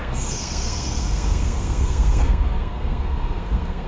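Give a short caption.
Recorded inside a JR Kyushu KiHa 125 diesel railcar: its Niigata DMF13HZ diesel engine is running at a standstill.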